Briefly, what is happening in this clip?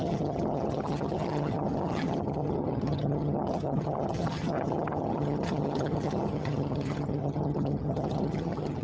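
Steady rumbling wind noise buffeting the microphone on an open boat at sea, rising and falling in strength.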